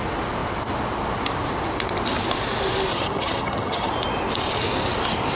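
Small backyard songbirds chirping: a sharp high call about half a second in, then a run of quick, high-pitched chirps and twitters from about one and a half seconds in.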